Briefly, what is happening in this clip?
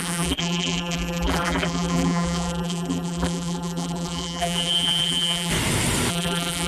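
Street ambience of road traffic passing steadily, with louder swells as vehicles go by, and indistinct voices.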